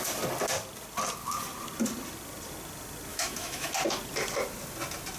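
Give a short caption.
Scattered plastic clicks, knocks and rattles as the dust container and filter are unlatched and pulled out of a Kitfort KT-581 stick vacuum, with the motor off.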